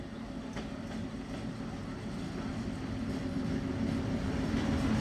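WDM-3A diesel locomotive running light at low speed, its ALCO engine's steady drone growing louder as it approaches and draws alongside.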